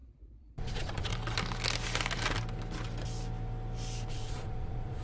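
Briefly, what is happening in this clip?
Paper being handled: a mailed envelope and its folded leaflets rustling and crinkling in short irregular bursts, with a few sharper snaps of paper.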